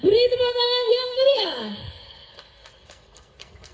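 A person's voice calling out one long, held, drawn-out note that falls off in pitch at the end. It is followed by a run of faint short clicks.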